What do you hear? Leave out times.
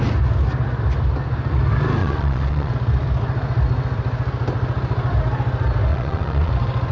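A steady low rumble of a vehicle on the move.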